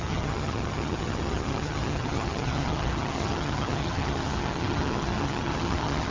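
Steady rushing of whitewater rapids and falls, with wind gusts buffeting the microphone in uneven low rumbles.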